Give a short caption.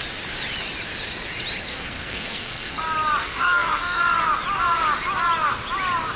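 Rural summer-morning ambience: a steady high insect drone with a pulsing insect trill above it, and scattered small bird chirps.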